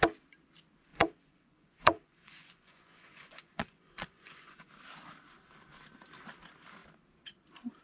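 Throwing knives striking and sticking into a palm-trunk stump: three sharp thuds about a second apart, then two lighter knocks a little after three and a half seconds in. A few light clicks near the end.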